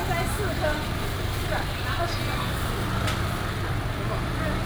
Ln., Minquan Rd., Zhongli Dist. - Traditional market
Walking in the Traditional market
Taoyuan City, Taiwan